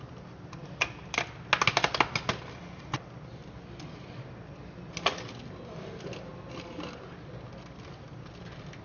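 Paperboard ice-cream box being torn open by hand: a quick run of sharp crackling clicks about one and a half seconds in, and another single click a few seconds later, over a steady low hum.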